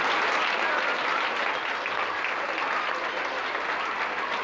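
Audience of schoolchildren applauding, a dense patter of many hands clapping that slowly dies down.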